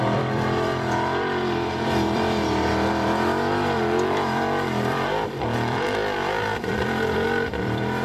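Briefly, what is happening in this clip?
Formula offroad buggy's engine revving hard, its revs held high and swinging up and down as it claws up a steep dirt slope.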